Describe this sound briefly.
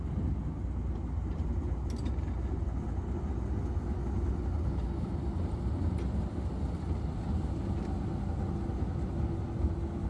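TU2 narrow-gauge diesel locomotive running past at low speed.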